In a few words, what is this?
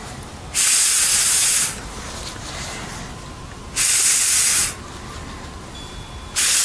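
air hiss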